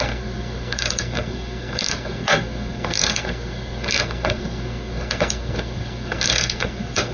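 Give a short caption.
Small hand wrench tightening a nut on an RC monster truck's aluminum upright.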